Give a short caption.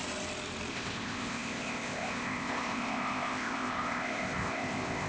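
Racing go-kart engines running at speed, a steady engine note with small shifts in pitch.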